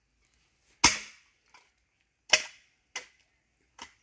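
Axe blows splitting a log: two sharp strikes about a second and a half apart, each followed by a lighter knock.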